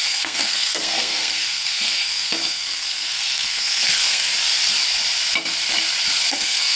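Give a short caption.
Onion and tomato masala sizzling in hot oil in a kadai, stirred with a metal spoon that scrapes and taps against the pan at irregular moments.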